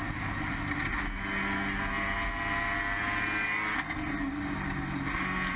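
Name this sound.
race car engine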